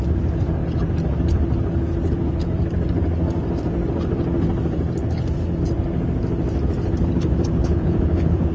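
Steady low rumble of a car's engine and tyres heard from inside the cabin while driving slowly, with a steady hum and a few faint clicks.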